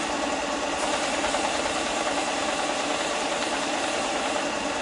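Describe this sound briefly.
Bench belt sander running steadily.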